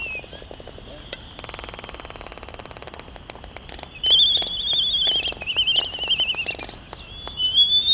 Laysan albatross dancing ... Sand Island ... Midway Atoll ... calls and bill clapperings ... Sony ECM 959 single point stereo mic to Sony Minidisk ... warm ... sunny ... blustery morning ...
United States, 27 December 1997